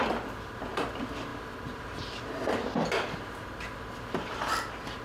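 Tools and metal parts clinking and knocking on a workshop bench as they are handled, a scattered handful of sharp knocks bunched together near the middle, over a faint steady hum.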